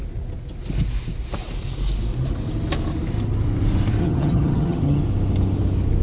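Car driving, heard from inside the cabin: a steady low engine and road rumble that grows louder from about three and a half seconds in as it picks up speed.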